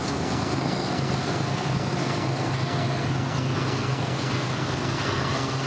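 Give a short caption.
BNSF freight train led by GE C44-9W diesel locomotives.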